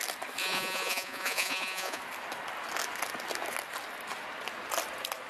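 Two raccoons crunching and chewing dry pet kibble up close, many quick sharp crunches and clicks over a steady rustling hiss.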